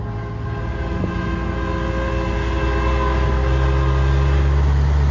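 Semi-truck air horn blowing one long, steady blast of several pitches at once, getting louder as the truck approaches. The deep rumble of the truck's diesel engine swells beneath it toward the end.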